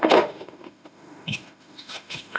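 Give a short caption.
Hard plastic clicks and knocks from handling the Hasbro HasLab Razor Crest toy ship as its escape pod is fitted back into the hull.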